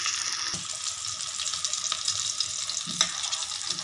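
Breaded chicken burger patties shallow-frying in hot oil in a pan: a steady sizzle with fine crackling, and a couple of brief clicks.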